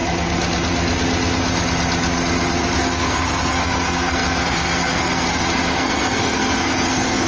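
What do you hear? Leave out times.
Diesel engine of a truck-mounted bitumen distributor running steadily at low speed while it sprays tack coat, growing gradually louder as the truck draws closer.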